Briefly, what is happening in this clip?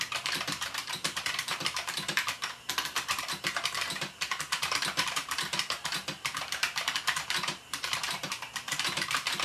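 Fast, continuous typing on a bolt-modded 1992 IBM Model M Space Saving Keyboard with buckling-spring switches: a dense clatter of key clicks with a few brief pauses.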